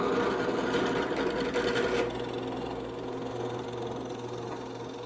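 Drill press running and boring a three-quarter-inch through hole in a maple board, with a steady motor hum under the noise of the bit cutting. About two seconds in, the cutting noise stops and the press keeps running more quietly, slowly fading.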